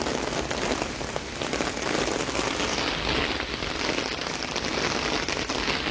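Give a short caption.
Heavy downpour.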